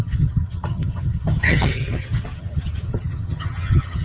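Garden hose with a pistol-grip spray nozzle spraying water onto a lawn, heard as a soft hiss that is strongest from about one and a half to three seconds in, over a steady low rumble.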